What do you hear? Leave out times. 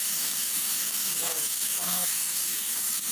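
Pieces of spotted dove meat sizzling and frying in melted butter in a small camping pot, over the steady hiss of a portable gas stove's burner.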